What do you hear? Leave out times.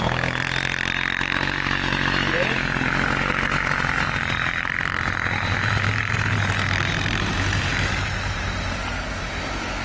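ATV engine running under throttle as it pulls a snow tube through deep snow.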